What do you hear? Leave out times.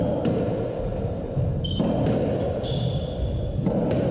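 Squash rally: the ball cracking off rackets and walls at irregular intervals, with short high squeaks of shoes on the wooden court floor.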